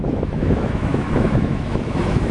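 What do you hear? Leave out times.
Yellow DB Netz maintenance train, a control car pushed by an electric locomotive, passing close at speed: a steady rush of wheels on rails and moving air.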